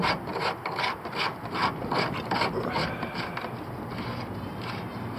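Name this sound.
ratchet wrench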